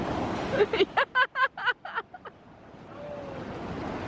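Someone laughing in a quick run of about six short, high-pitched bursts, over breaking surf and wind on the microphone.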